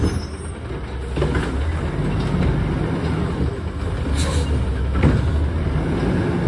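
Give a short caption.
Autocar ACX front-loader garbage truck's diesel engine revving as the truck pulls away, easing off.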